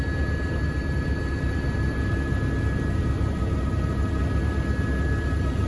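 Helicopter in flight, heard from the cabin: a steady, loud rumble of rotor and engine with a constant high whine running over it.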